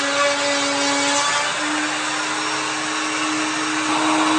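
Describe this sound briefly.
Bosch router with a flush-trim bit running as it cuts along the back edge of an MDF-core cabinet panel, a steady high whine.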